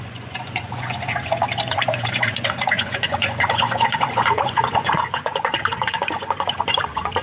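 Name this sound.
pouring liquid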